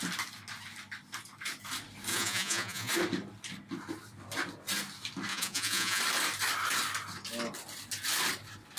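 Wrapping paper crinkling and tearing in a run of short, irregular rustles as a present is unwrapped by hand, with the loudest tears about three seconds in and again near the end.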